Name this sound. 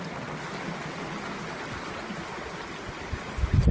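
stream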